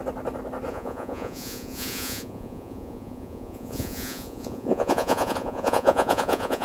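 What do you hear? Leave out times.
Rapid back-and-forth scratching on a scratch-off lottery ticket as the latex coating over the caller's numbers is rubbed away.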